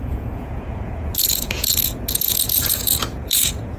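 Small LEGO plastic pieces clicking and rattling as a cola-can piece is handled and set into a small blue LEGO box with a hinged door. A quick cluster of light clicks starts about one and a half seconds in and lasts about two seconds.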